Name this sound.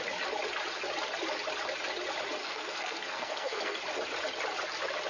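sluice water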